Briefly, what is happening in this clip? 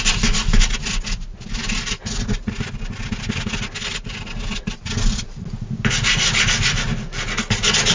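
A charcoal pencil scratching across toned paper in quick, short, repeated strokes, pressed firmly to lay in darker marks.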